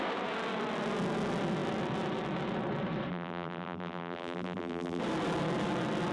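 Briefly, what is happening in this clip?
F-16C Fighting Falcon's single jet engine (Pratt & Whitney F100) flying past, loud and continuous.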